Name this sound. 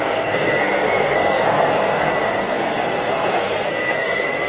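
wind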